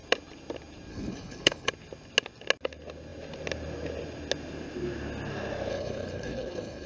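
A road vehicle passing on a wet street: a steady low engine rumble that swells from about two and a half seconds in and eases off near the end. Before it come a few sharp clicks and knocks.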